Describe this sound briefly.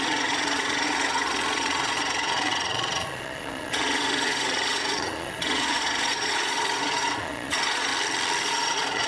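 A wood lathe spinning a small lacewood spindle while a handheld turning tool takes light cuts in the hard, brittle wood. It is a steady scraping, shaving sound over the lathe's whine.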